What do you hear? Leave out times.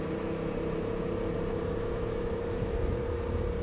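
Yamaha MT-07's parallel-twin engine running under way at road speed, its pitch rising and falling as the throttle opens and closes.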